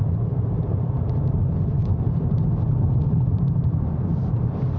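Steady low rumble of road, tyre and engine noise inside the cabin of a Volkswagen Golf TDI diesel driving at an even pace. The diesel is turning at low revs, under 2,000 rpm, and is quiet beneath the road noise.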